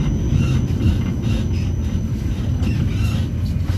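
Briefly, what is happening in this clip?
Tram heard from inside the passenger cabin.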